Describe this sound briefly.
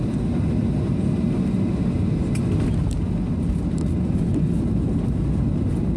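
Cabin noise of a Boeing 737-800 rolling down the runway just after landing: a loud, steady low rumble of the engines and the wheels on the runway.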